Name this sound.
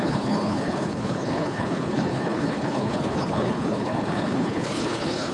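heavy machinery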